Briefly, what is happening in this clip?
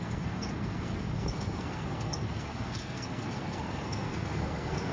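Road traffic heard from a moving pedicab: a steady heavy low rumble of rolling and road noise.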